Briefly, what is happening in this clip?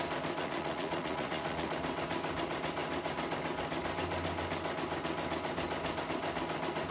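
CNY E900 portable computerized embroidery machine stitching a design: a fast, even needle rhythm over a steady motor hum. It is running smoothly on a test run, with no trouble.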